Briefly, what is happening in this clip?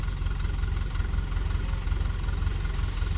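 Diesel engine of a loaded log truck running steadily with a low, even rumble.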